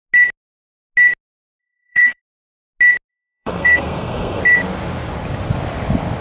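Film-leader countdown beeps: six short, high-pitched tones just under a second apart. About three seconds in, a low rumble of wind on the microphone comes in under the last two beeps and carries on.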